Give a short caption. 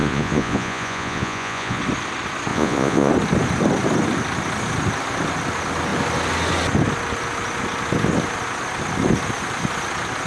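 Heavy trucks' diesel engines running steadily at idle, with irregular low rumbles coming and going.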